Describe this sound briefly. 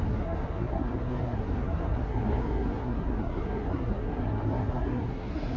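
Steady road and wind noise of a car travelling at highway speed, a continuous rumble strongest in the low end.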